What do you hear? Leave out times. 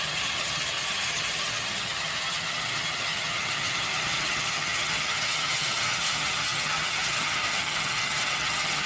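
Tractor engine running steadily while driving a round baler through straw, getting louder as the rig comes closer.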